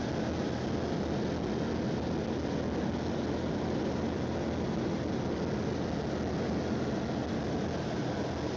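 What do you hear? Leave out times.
Cessna 172's piston engine and propeller droning steadily, heard from inside the cabin.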